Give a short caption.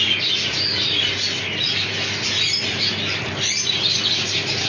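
A flock of aviary finches chirping without a break, a dense chatter of many short high calls, over a faint low steady hum.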